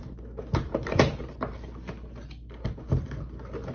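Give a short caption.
Small cardboard product box being opened by hand: after a quiet start, a run of crinkling, scraping and sharp tapping clicks as the flap is worked open and the box is handled.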